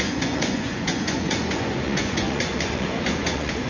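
Freight train of open box wagons passing through without stopping: a steady rumble of wagons with rapid, irregular clicks of wheels over rail joints.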